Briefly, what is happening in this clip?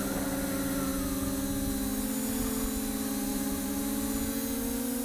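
Small multirotor drone's electric motors and propellers heard from its onboard camera.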